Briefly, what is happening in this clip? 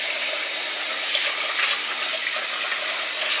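Kitchen faucet running into a rice cooker's inner pot as uncooked rice is rinsed.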